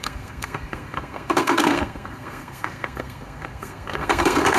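Two short bursts of rapid crackling clatter, about half a second each, one about one and a half seconds in and one near the end, with a few light clicks between them: hands handling hard plastic battery chargers and their tape labels.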